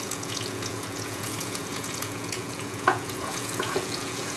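Chopped garlic sizzling and crackling in hot soybean oil in a pan, with one sharp knock about three seconds in and a faint steady hum underneath.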